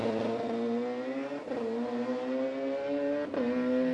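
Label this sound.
race car engine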